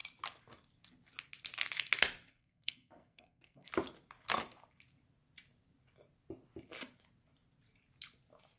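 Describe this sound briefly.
Cooked crab legs being cracked and the shell pulled apart by hand.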